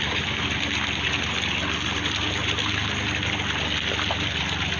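Small fountain jets and a stepped water channel splashing and gushing steadily.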